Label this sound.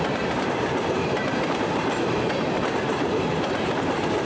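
freight train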